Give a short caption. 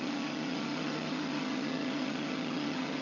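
Motor-driven pump running steadily at constant speed, pumping diluted sand and water out of the hole around a hut's pile.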